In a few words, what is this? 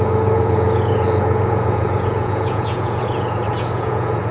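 insects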